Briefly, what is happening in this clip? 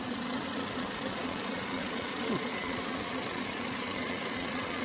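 KitchenAid stand mixer running steadily, its beater churning whipped heavy cream in a steel bowl as the cream begins to break into butter.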